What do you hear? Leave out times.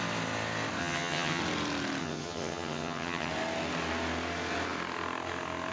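A pack of Citroën 2CV autocross cars' air-cooled flat-twin engines running hard together, their pitches rising and falling as they rev through the corners.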